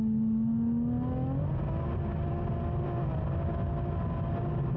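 Big-turbo BMW M140i's turbocharged straight-six heard from inside the cabin under way, its note rising slightly for about a second and a half, then settling into a steady drone over road rumble.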